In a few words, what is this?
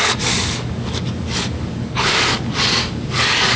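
human breathing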